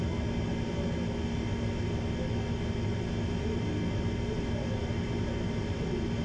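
Steady mechanical hum and hiss from a running machine, holding an even drone with a few faint steady tones.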